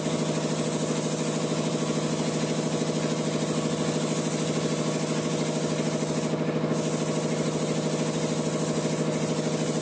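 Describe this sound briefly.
A motor running steadily at one constant pitch, with the high hiss of compressed air from a paint spray gun over it; the hiss drops out briefly a few times as the trigger is let go.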